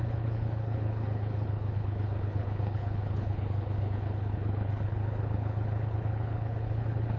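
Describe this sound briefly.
Honda Rebel 500's parallel-twin engine running at a steady cruise while the motorcycle rides along, heard from the rider's position with no change in pitch or level.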